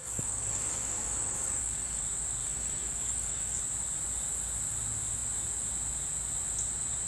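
Insects droning steadily in one continuous high-pitched band, after a short click at the very start.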